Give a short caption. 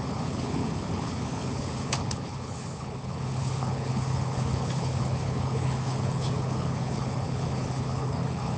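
Bus engine running with a steady low hum, heard from inside the passenger cabin. The bus draws to a stop and idles, and there are a few short clicks.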